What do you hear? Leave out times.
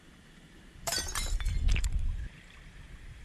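Wind and water noise from a kayak on the sea.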